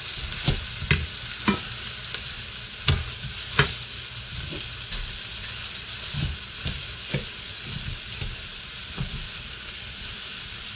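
Breaded northern pike pieces sizzling steadily as they fry in hot butter in a skillet, with a fork clicking and scraping against the pan as the pieces are flipped; the taps come thickest in the first four seconds, then thin out.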